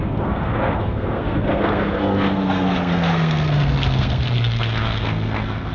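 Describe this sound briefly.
Supermarine Spitfire's Rolls-Royce Merlin V12 engine in flight overhead during aerobatics.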